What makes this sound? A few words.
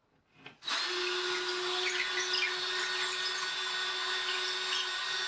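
cordless drill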